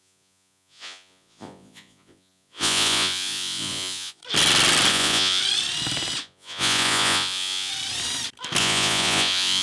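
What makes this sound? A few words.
power tool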